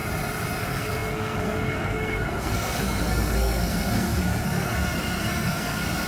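Huina RC excavator's electric motors and metal gears whining steadily as its upper body swings around, with a grinding, squealing edge and a low rumble that swells about two and a half seconds in.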